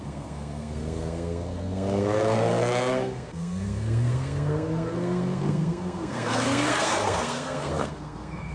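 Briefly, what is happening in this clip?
Cars pulling away past one after another, each engine revving up hard and its pitch climbing through the gears. About half a dozen loud passes follow each other with short dips in between.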